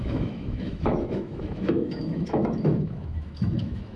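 Deck handling noise as a small pink snapper is hauled over the boat's rail and unhooked by hand: irregular knocks and rustles over steady wind and boat noise.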